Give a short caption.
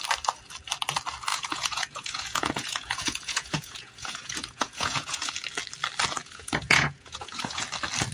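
Thin plastic packaging bag crinkling and rustling as it is handled and opened, with several louder bursts of crackling.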